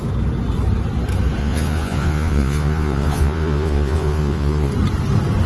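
Steady low rumble of street traffic and general street noise.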